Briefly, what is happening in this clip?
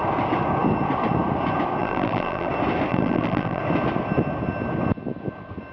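Red San Diego Trolley light-rail train passing.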